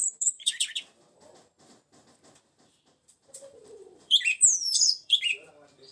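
Orange-headed thrush (anis merah) singing. It gives loud bursts of quick, high arching notes at the start and again about four and a half seconds in, with quieter gaps between.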